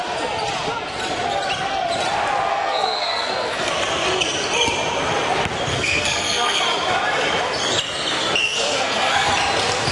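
Live basketball game sound on a hardwood gym court: a ball dribbling, short high squeaks of sneakers, and indistinct voices of players and spectators.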